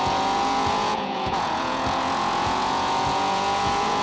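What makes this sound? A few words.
car engine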